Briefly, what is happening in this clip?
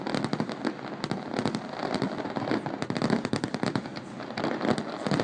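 Fireworks barrage: many shells bursting in quick succession, a continuous rapid crackle of pops and bangs.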